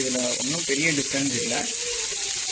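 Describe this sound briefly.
Sliced onions frying in oil in an aluminium pressure cooker: a steady sizzling hiss that is heard on its own between the speech.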